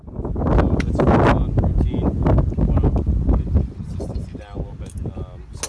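Wind buffeting the microphone in loud, gusty bursts that start suddenly just after the opening. Muffled voices come through under the wind in the second half.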